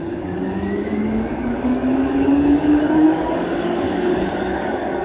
Sound effects > Vehicles
tram sunny 04
tram, sunny, motor